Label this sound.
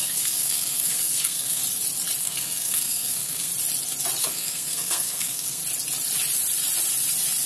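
frying oil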